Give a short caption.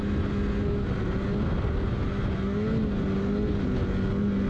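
Snowmobile engine running at trail speed.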